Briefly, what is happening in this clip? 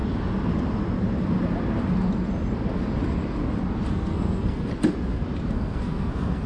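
City street ambience: steady traffic noise from passing vehicles and engines.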